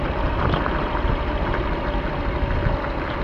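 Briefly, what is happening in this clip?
Motorcycle engine running steadily, with a low rumble and a few faint clicks.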